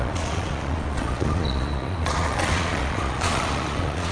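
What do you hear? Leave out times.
Badminton hall ambience between rallies: a steady low hum with background murmur, broken by a few isolated sharp knocks.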